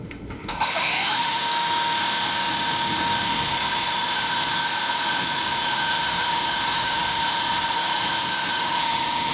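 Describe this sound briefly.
Electric drill running at high speed, boring into the base of a bronze bullet.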